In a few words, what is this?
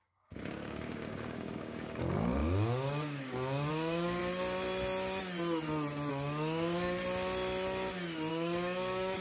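brush cutter engine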